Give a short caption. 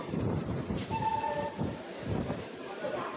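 Passenger train running along the track, heard from inside a coach as a steady loud rumble.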